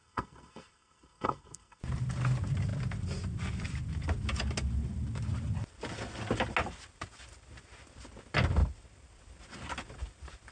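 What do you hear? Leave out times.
Hands-on fire lighting.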